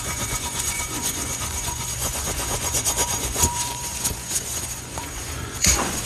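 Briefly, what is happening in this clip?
Microfiber rag rubbing over an aluminium rocker box cover, wiping off dried metal polish after buffing.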